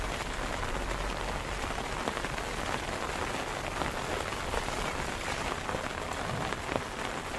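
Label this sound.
rain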